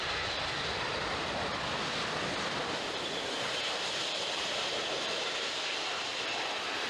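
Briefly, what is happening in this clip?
The three turbofan engines of a McDonnell Douglas MD-11F freighter on final approach: a rushing jet noise with a high whine that slides slowly lower.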